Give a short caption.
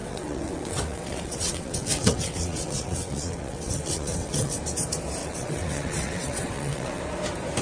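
Fingers handling the drone's motor wires and heat-shrink tubing at the ESC.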